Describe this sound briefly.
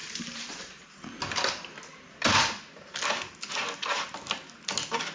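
Irregular plastic clicks and knocks from hands handling a new HP LaserJet Pro MFP M428dw laser printer.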